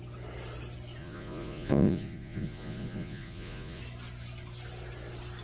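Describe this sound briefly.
Objects being handled on a workbench.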